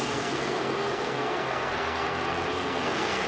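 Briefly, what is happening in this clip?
Two nitro Funny Cars racing down a drag strip.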